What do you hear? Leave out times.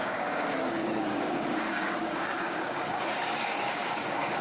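Praga V3S military truck's air-cooled six-cylinder diesel engine running under load off-road, its pitch rising and falling slightly as the throttle varies.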